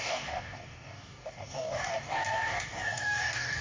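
A rooster crowing: one long, drawn-out crow in the second half.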